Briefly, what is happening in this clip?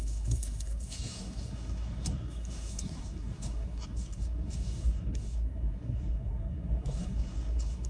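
Car being driven, heard from inside the cabin: a steady low road rumble with small scattered rattles and clicks.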